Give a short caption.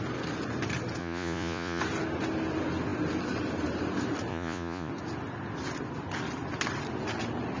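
Street traffic.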